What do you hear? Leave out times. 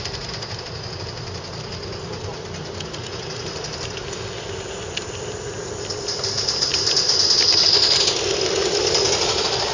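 Model of a Bavarian S 2/6 steam locomotive running on its track: a steady hiss with a fast fine patter and occasional ticks.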